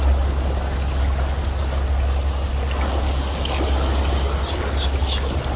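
Steady low drone of a passing boat's engine, with seawater washing and trickling over the shore rocks.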